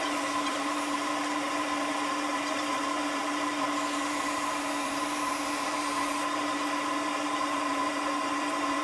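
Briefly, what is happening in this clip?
Big disc sander running steadily with a constant hum, its abrasive hissing against the edge of a scrap board that is swung round the circle jig's pivot to sand a curved arch.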